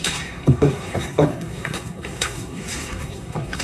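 Raw chicken being mixed by hand into an egg and flour marinade in a stainless steel bowl, with the bowls clinking and knocking. A few sharper knocks come in the first second and a half, then fainter taps.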